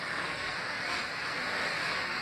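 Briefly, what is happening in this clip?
Steady rumble and rush of an R160A subway car's wheels running on the rails, heard from inside the car.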